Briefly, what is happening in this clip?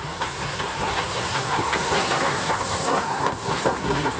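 A steam locomotive dressed as Thomas the Tank Engine passes close by, hissing steam, and its open passenger cars follow.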